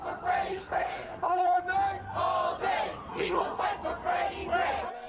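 Crowd of protesters shouting and chanting together in loud, repeated cries.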